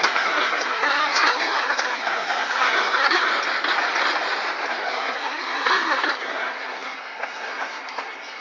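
Freight train tank cars rolling past, with steel wheels clicking over the rail joints. The sound fades away after the last car passes, about five and a half seconds in.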